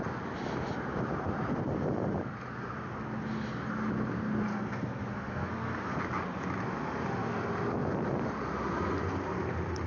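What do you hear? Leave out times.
Motorcycle engine running as it rides slowly, heard with wind rushing over the helmet-mounted microphone and road traffic alongside. It is a steady noise that swells louder a few times.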